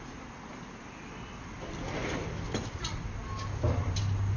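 A low, steady vehicle engine hum that grows louder in the second half. Over it come a few sharp wooden knocks and taps as the plywood sheet and lumber are handled, the loudest about four seconds in.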